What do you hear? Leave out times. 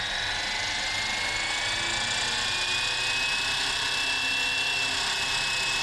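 Electric scale Huey UH-1 RC helicopter spooling up on the ground.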